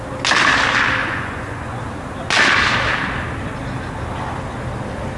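Two blank-pistol shots about two seconds apart, each a sharp crack trailing off in an echo. They are fired during the heeling as the gunfire test of the dog's steadiness under gunshot.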